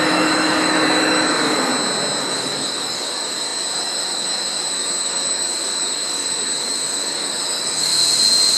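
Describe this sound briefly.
Large vertical turning machine with its spindle head machining a steel ring on the rotating table under coolant spray: a steady high mechanical whine with hiss.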